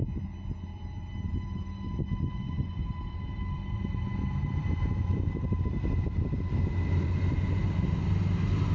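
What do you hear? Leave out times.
3000/3100 class diesel railcar pulling away and passing close by: the diesel engine note builds up over a steady high whine.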